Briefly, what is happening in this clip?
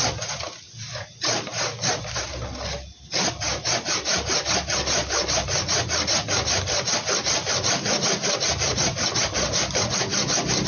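Hand pruning saw cutting through a branch of a walikukun (Schoutenia ovata) bonsai: steady, even back-and-forth strokes of the blade in the wood, stopping briefly a few times.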